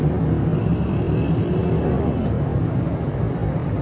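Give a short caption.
Busy street traffic: small motorcycle engines running and passing close by over a steady hum of vehicles.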